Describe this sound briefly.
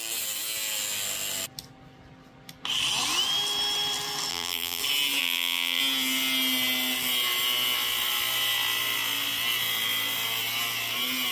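Ryobi cordless angle grinder spinning up and grinding off welds on steel tubing, the disc cutting into the steel.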